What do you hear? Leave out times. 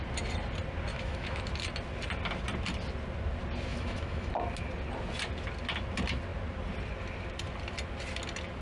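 Scattered metal clicks and clinks of a socket wrench on the rear differential's fill plug as it is threaded back in and tightened, over a steady low hum.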